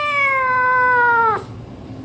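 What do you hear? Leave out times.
Domestic cat meowing over and over: about eight long, drawn-out meows, each falling in pitch.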